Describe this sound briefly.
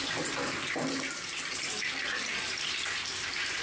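Tofu cubes deep-frying in hot oil in a wok: a loud, steady sizzle, with a few clacks of a spatula against the pan. Before that, the sizzle of the previous batch with spatula clatter as fried pieces are lifted out.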